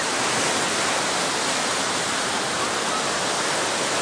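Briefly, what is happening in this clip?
Waves breaking on a sandy beach.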